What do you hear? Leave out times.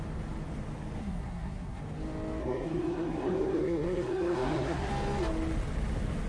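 Porsche 911 GT3 RS (991.2) 4.0-litre naturally aspirated flat-six at full throttle, heard from inside the cabin.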